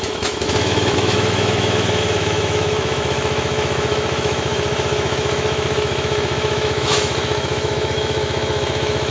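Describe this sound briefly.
Scattered rustles and knocks with a few faint bird chirps.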